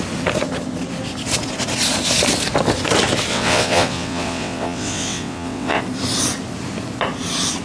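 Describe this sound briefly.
Chalk drawing lines on a chalkboard: scratchy strokes and sharp taps of the chalk against the board, coming irregularly.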